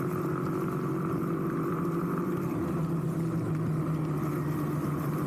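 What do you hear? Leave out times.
Motorcycle engine running steadily while riding on a wet road, with an even hiss over it.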